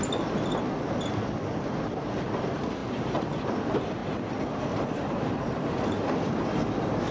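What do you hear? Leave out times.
A train running on the rails.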